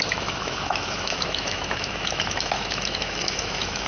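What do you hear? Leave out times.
Corn kebabs deep-frying in hot oil in a kadai: steady sizzling and crackling. A few sharp knocks stand out.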